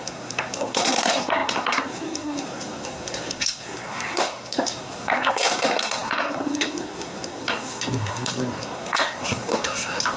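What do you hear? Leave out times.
Backgammon checkers and dice clicking against the board and each other as a player makes moves: a string of sharp separate clicks.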